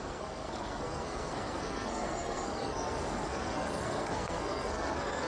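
Outdoor night ambience: a steady hiss of noise that slowly grows louder, with a few faint high chirps.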